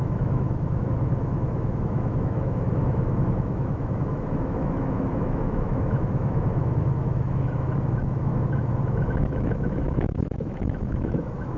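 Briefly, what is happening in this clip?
1979 Ford Mustang's engine and road noise heard from inside the cabin while driving.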